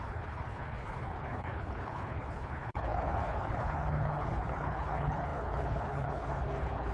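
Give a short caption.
Steady low background rumble and hiss.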